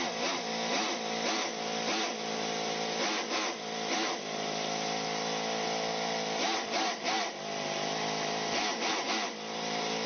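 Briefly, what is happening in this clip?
Miniature V8 model engine running at high speed.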